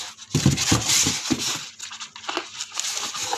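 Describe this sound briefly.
Clear plastic wrapping and paper manuals crinkling and rustling in bursts as they are handled and pulled out through a styrofoam packing insert, with scraping against the foam.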